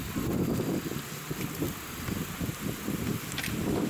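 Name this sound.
train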